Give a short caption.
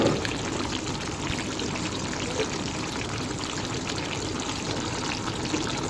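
Chicken curry simmering in a pan on a gas burner: a steady, quiet bubbling and hiss as the gravy cooks down.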